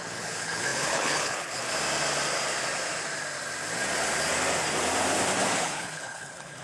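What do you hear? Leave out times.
Jeep Wrangler engine revving in repeated surges under load off-road, with a rushing, crackling noise of tyres churning dirt and tree branches scraping against the body.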